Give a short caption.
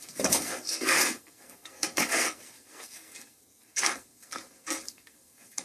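Plastic circular track cat toy rattling and clattering as cats bat the mouse around inside its track, in irregular bursts with quiet gaps between.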